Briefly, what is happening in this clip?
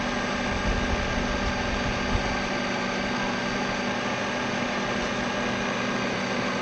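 Steady whine of an RC race boat's motor heard from the boat's deck camera.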